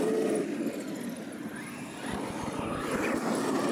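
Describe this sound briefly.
Traxxas X-Maxx RC monster trucks racing on dirt, their electric motors whining and shifting in pitch as the throttle comes on and off.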